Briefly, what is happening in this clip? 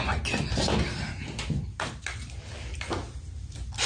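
Hand-handling noise of fitting a screw into a metal return-air grille.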